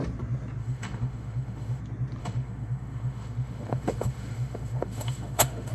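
Light clicks and clinks of small metal parts being handled: greased thermostat-housing bolts and housing. One sharper click comes about five and a half seconds in, over a steady low humming drone that pulses several times a second.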